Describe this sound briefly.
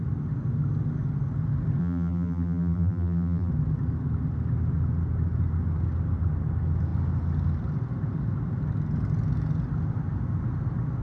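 Steady rumble of a moving car's engine and tyres on the road, heard from inside the car.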